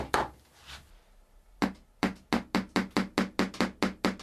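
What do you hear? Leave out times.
Small hammer tapping dome-headed upholstery nails into the wooden frame of a chair, through the fabric edge.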